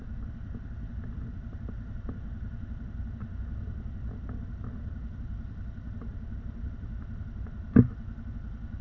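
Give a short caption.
ATV and side-by-side engines: a steady low rumble as a convoy of machines comes along the trail.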